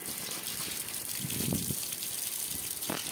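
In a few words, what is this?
hose water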